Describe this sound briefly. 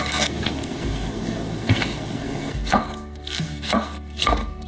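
Kitchen knife chopping perilla leaves and red cabbage on a larch end-grain wooden cutting board.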